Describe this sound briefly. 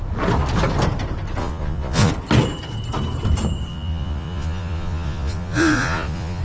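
Scattered metal clanks and knocks as scrap is handled: a stove top's steel burner grate and parts being lifted and pulled apart, and items shifted in a pickup bed.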